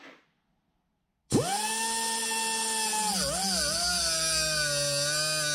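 Small hand-held cutoff tool with a thin abrasive disc starts up sharply about a second in, running with a high whine and hiss. About two seconds later its pitch sags and wavers as the disc bites into the protruding pin on a motorcycle shift shaft, then stays lower under load while cutting.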